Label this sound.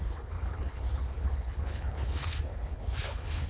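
bird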